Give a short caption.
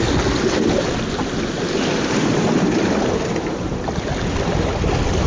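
Surf washing against jetty rocks, mixed with wind buffeting the microphone: a steady rushing that swells and eases.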